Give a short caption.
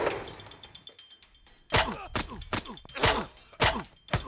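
A rushing swell of noise.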